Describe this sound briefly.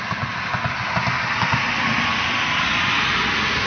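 A vehicle passing by.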